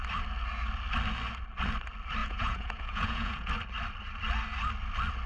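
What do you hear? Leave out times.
Tamiya TRF 416 electric touring car at speed, heard from a camera mounted on the car: a steady rush of motor, drivetrain and tyre noise, with the motor whine rising and falling as the car accelerates and brakes.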